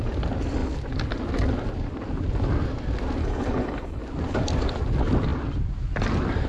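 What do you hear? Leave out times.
Mountain bike riding down a dirt trail: a continuous rumble of tyres on dirt and the bike rattling and knocking over bumps, with wind rushing on the camera microphone.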